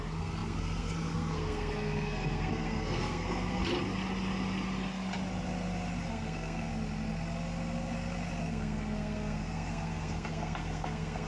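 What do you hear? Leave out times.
Escorts Digmax backhoe loader's diesel engine running steadily under hydraulic load as the rear bucket digs earth and swings it over. Its pitch dips and rises with each move.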